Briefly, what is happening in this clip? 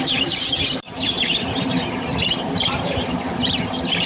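A flock of budgerigars chattering with dense, rapid, high chirps and warbles, over a steady low hum.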